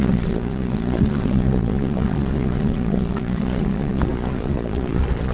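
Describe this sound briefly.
Small outboard motor running steadily, pushing an inflatable dinghy along at low speed, with wind on the microphone.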